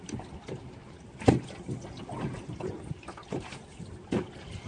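Small waves lapping and slapping against the hull of a small open boat, in uneven small knocks, with one sharper, louder knock about one and a half seconds in.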